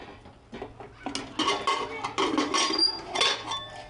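Lid of a metal pressure cooker, fitted without its rubber gasket, being twisted open and lifted off: metal scraping and clinking, with a run of sharp ringing knocks from about a second in.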